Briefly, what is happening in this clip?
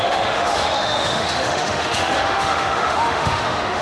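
Indoor volleyball rallies in a large, busy hall: a constant hubbub of players' calls and spectators' voices, with sharp ball hits and short sneaker squeaks on the sport court.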